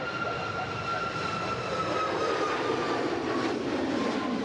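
Airliner's engines running loud as the aircraft passes, a rushing noise with a high whine that slowly drops in pitch.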